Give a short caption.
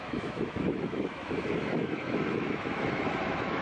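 Claas Lexion combine harvester driving past with its engine running, mixed with gusty wind noise on the microphone.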